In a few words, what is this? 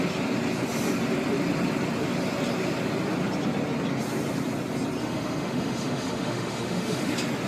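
car horn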